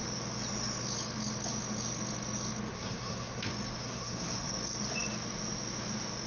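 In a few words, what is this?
servo motor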